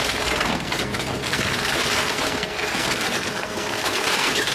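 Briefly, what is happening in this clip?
A twin-shaft industrial shredder runs under load, its cutter discs tearing and crushing material with continuous cracking and splintering over a steady drive hum.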